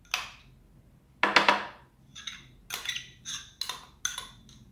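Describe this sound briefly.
A metal spoon clinking and scraping against a glass bowl while grated coconut is spooned out.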